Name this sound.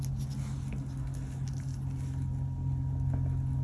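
palette knife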